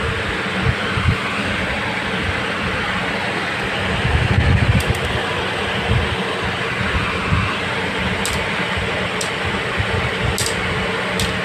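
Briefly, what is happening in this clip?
Steady whirring hiss of a fan-type machine running in the room.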